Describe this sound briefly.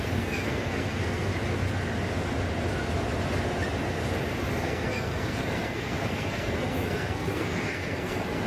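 Amtrak Silver Meteor passenger cars rolling past at the platform: steady wheel-on-rail running noise from the coaches' trucks as the train goes by.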